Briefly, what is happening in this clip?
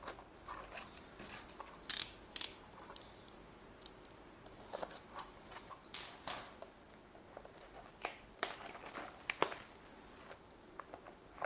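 A cardboard Weiss Schwarz trading-card booster box being opened by hand: its top flap worked open and the foil booster packs pulled out. There are irregular short crinkles, rustles and small taps, with a few sharper ones.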